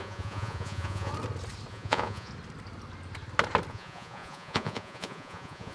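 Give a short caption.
Bottle gourds set down one at a time on a bamboo slat table.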